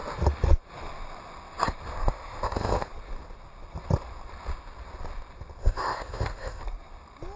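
Nylon fabric of a ram-air wing rustling and flapping as it is handled against the camera, with irregular knocks and thumps; the loudest are just after the start and about half a second in. Near the end a long pitched call begins, falling in pitch.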